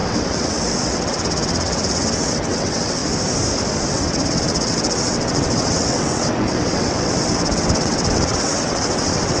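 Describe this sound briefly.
Steady outdoor wind noise on the microphone, with a dense, unbroken high-pitched insect chorus over it.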